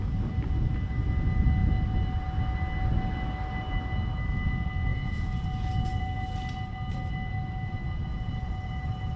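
Dutch level-crossing warning bells start ringing within the first half second and keep ringing steadily as a piercing multi-pitched chime, over a low rumble. They warn that a train is approaching and the barriers are coming down.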